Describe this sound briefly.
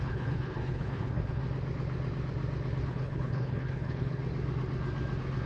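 2005 Ford Econoline E-250 van's engine idling steadily.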